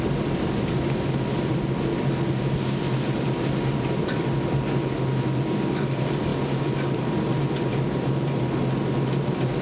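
Pilot boat's engine running steadily under way, a constant low hum, mixed with a steady rush of water and wind.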